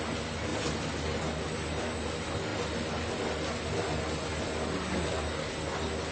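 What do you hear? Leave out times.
Automatic corrugated-box folder-gluer running: a steady mechanical drone with a constant high whine.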